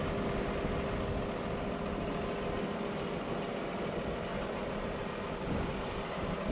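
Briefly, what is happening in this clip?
Deutz-Fahr Agrotron 6155's six-cylinder diesel engine idling steadily.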